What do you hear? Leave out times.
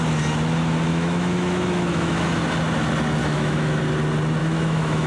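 Lifted off-road mud truck engines revving as the trucks wade through deep floodwater.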